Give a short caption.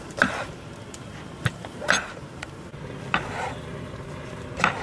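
Kitchen knife slicing a cucumber, each cut ending in a sharp knock of the blade on a wooden cutting board.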